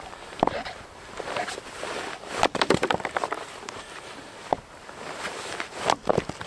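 Hatchet chopping firewood on a wooden splitting block: sharp single chops a second or two apart, some followed quickly by smaller knocks of wood.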